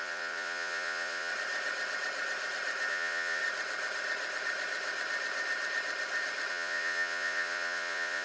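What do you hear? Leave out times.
Oil film strength test machine running: its electric motor drives a rotating part against a loaded metal sample bathed in oil heated to 100°C, giving a steady high-pitched whine of metal rubbing under load.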